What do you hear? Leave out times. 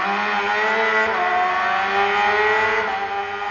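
High-revving vehicle engine accelerating.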